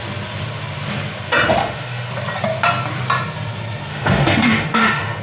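Aluminium cooking pot and lid clinking as the lid is handled and set in place: a few sharp metal knocks with a short ring, the loudest about four and a half seconds in. Beneath them runs the steady, faint sizzle of the simmering gravy.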